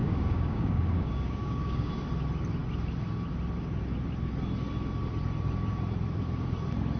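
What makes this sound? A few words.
tiltrotor aircraft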